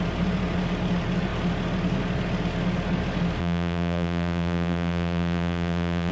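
Farm tractor engine idling steadily with an even low drone.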